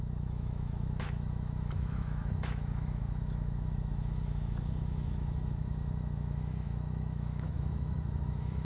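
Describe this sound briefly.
Yamaha MT-09 Tracer's three-cylinder engine idling and pulling away at walking pace, with occasional sharp clicks.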